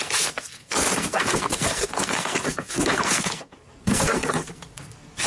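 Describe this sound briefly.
Close-up handling of packaging and products: cardboard boxes and plastic wrapping scraping and crinkling, items set down with light knocks, and a drawer pulled open, in short bursts with brief gaps between.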